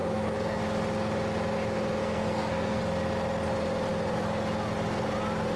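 Motorboat engine running at a steady cruising speed, giving an even, unchanging hum.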